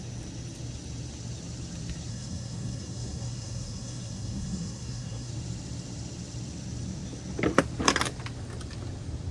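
Radiator being worked loose and lifted out of its plastic cooling-box housing: a cluster of sharp knocks and rattles about seven and a half seconds in and a few more near the end, over a steady low hum.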